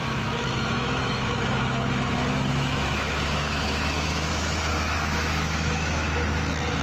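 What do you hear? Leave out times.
Diesel farm tractor engines running steadily under load as the tractors churn their rear wheels through loose sand.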